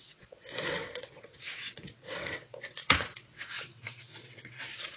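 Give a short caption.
Tape runner laying adhesive on a cardstock panel in several short strokes, with paper handling and sharp taps as the layers are pressed together.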